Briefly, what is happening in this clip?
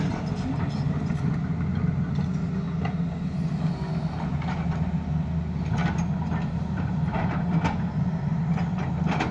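Tata Hitachi tracked excavator's diesel engine running steadily under load, with frequent clanks and knocks from the bucket and tracks working stony ground.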